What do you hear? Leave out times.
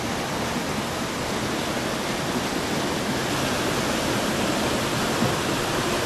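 Steady rush of water tumbling over a small rocky waterfall and through shallow rapids, heard up close.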